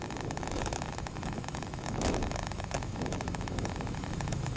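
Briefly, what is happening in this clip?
Honda Revo FI motorcycle on the move: steady wind buffeting the microphone over engine and road noise.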